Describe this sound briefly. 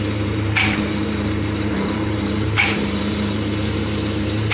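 Trailer concrete pump pumping concrete up the pipeline.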